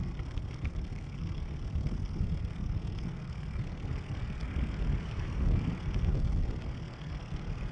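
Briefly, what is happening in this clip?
Wind buffeting and road vibration on a bicycle-mounted mini action camera's microphone as the bike rides along a street.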